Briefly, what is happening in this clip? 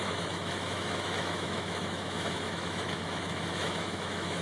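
Heavy rain beating on a car's windshield and roof, heard from inside the cabin, over a steady low drone of the engine and tyres on the wet road.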